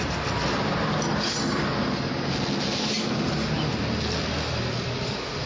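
Light metallic clinks and handling noise from a car window regulator's steel cable and parts being worked by hand, over a steady background hiss. The sharpest clink comes about a second in, another about two and a half seconds in.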